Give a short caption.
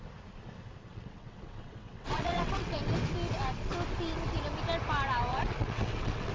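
Padatik Express passenger train running along the track, heard inside a sleeper coach as a steady low rumble.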